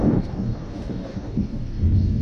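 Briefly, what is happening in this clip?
Thunder rumbling from a nearby lightning storm.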